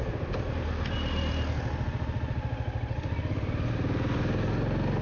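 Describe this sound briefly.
Royal Enfield Meteor 350's single-cylinder engine running on the move, its pitch rising and falling with the throttle and gear changes.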